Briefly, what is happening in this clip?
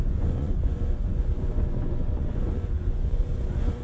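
Outdoor air-conditioner condenser switched on.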